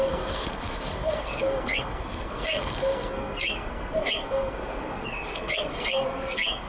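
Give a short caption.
Small songbirds calling.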